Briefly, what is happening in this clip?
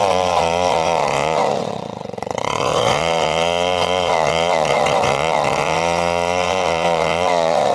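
Shinsaw two-stroke chainsaw running at high revs while ripping a large acacia log lengthwise, its engine pitch wavering as the chain bites into the wood.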